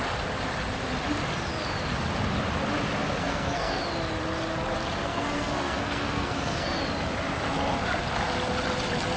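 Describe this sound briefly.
Small electric outrunner motor of an RC hydrofoil model boat whining as it runs across the water, its pitch shifting with the throttle, over a steady wash of water and spray.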